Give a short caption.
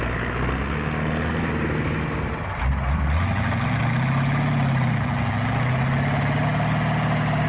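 Heavy off-road truck engines revving hard in mud, the pitch climbing and falling again and again as the drivers work the throttle.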